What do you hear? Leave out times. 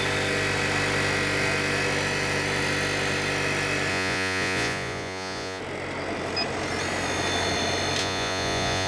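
1/14-scale RC model trucks and construction machines running.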